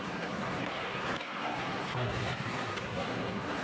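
Ice hockey play in a rink: a steady hiss of skates and rink noise, with a couple of sharp knocks about one and one and a half seconds in.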